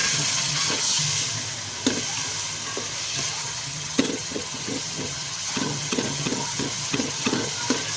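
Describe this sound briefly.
Onion, tomato and spice masala sizzling in oil in an aluminium degchi while a wooden spoon stirs it, the spoon scraping and tapping against the pot.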